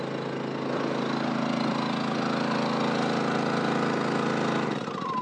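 Small portable inverter generator running steadily, charging the truck camper's batteries. Its drone drops away sharply about four and a half seconds in.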